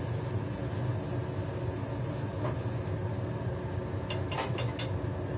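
Kitchen range hood fan running with a steady hum. About four and a half seconds in come several sharp metal clicks and knocks of a utensil and a lid on the frying pan.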